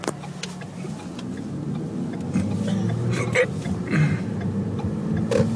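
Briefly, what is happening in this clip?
Car cabin noise as the car pulls away from a stop and drives on.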